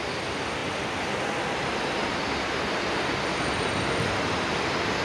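Steady rumbling noise of a suburban local train running through the station, heard from the underground passage beneath the tracks, growing slightly louder toward the end.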